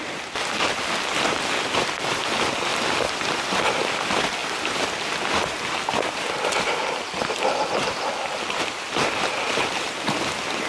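Footsteps on a wet forest dirt trail, soft and irregular, with a few scattered light clicks over a steady soft hiss.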